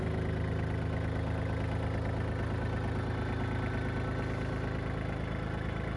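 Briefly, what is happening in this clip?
Iseki TPC15 crawler tractor's three-cylinder diesel engine idling steadily.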